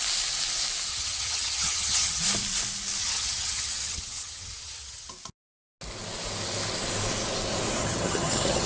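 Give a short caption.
Seasoned sirloin steak searing in a hot wok over high heat, a loud steady sizzle of the meat and oil as it caramelizes and browns.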